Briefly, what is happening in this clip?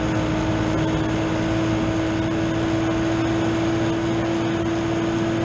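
New Holland TN70 tractor's diesel engine running steadily under load, driving a PTO-powered drum mower through standing hay: an even drone at one constant pitch.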